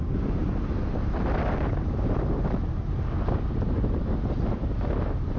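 Wind buffeting the camera microphone at the side window of a moving vehicle, a loud, steady rushing over a deep rumble of road and engine noise.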